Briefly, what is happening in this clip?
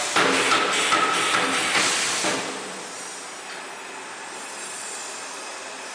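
Steel mesh grid welding machine running.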